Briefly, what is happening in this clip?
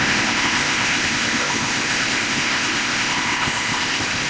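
Sawmill band saw running steadily as timber is fed through it, an even, unchanging machine drone with a faint steady whine.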